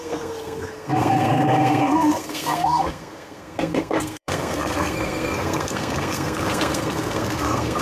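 A dog whining and yelping, loudest from about one to two seconds in, with a short clatter about three and a half seconds in as a lid is handled over the pan.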